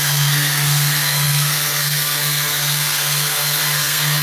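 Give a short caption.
Oshima 180 W electric orbital sander running steadily, its sandpaper pad rubbing over a puttied wall patch: a constant motor hum under an even, gritty hiss of abrasion.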